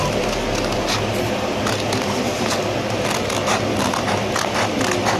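Scissors cutting along a pencil outline in white paper: a run of short, quiet snips, roughly two a second.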